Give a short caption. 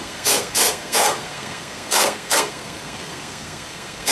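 Airbrush spraying paint in about ten short hissing puffs, mostly in quick pairs.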